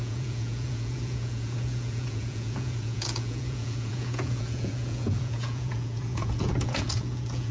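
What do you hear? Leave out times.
Refrigerator compressor running with a steady low hum, on a sealed system that has lost its refrigerant charge.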